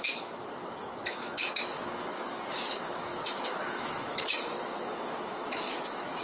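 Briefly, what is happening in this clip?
Knife cutting through crisp apples.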